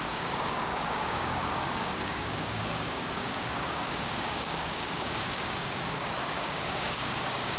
Walhain, Belgique - Wind in barley
A small wind in barley field.
7 August 2016, 14:30